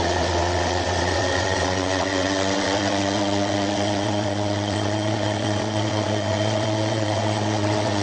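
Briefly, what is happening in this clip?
80cc two-stroke motorised bicycle engine running continuously while riding.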